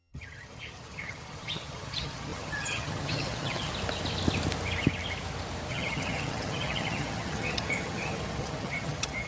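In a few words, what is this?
birds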